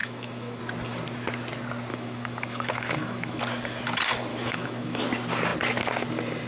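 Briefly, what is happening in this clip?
Camera handling noise: scattered clicks and light rubbing from fingers on the camera body.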